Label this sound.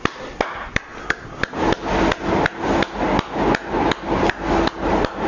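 clapping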